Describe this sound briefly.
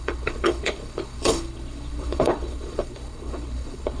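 A small screwdriver loosening the screws in the plastic housing of a Mission TPR launcher.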